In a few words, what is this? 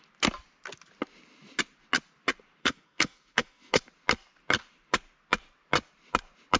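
mallet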